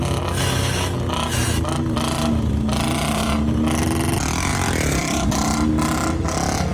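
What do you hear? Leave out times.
Motorcycle engines running and revving while a Royal Enfield Bullet 350 single-cylinder is held up in a wheelie, with a chasing sport bike's engine and wind noise at the microphone.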